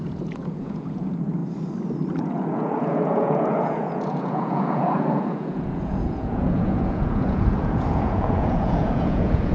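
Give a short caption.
Wind buffeting the microphone while a kayak is paddled on a river, with water splashing around the hull.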